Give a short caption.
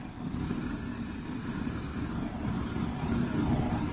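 Lynx aerosol deodorant sprayed through a flame as an improvised flamethrower.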